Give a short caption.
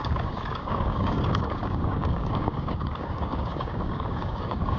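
A mountain bike rolling along a dirt singletrack: steady tyre rumble and rattling of the bike over the trail, with wind buffeting the microphone.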